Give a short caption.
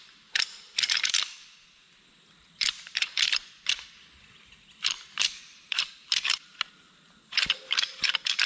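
Rattling antlers clashed and ground together as a deer-hunting call.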